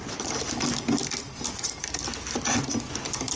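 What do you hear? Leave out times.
Saw chain rattling and clicking against the guide bar and drive sprocket of a battery chainsaw as it is fitted by hand.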